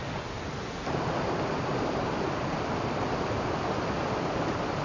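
Rapids of a rocky forest river rushing over boulders at a small cascade, a steady loud rush close to the microphone that grows louder about a second in.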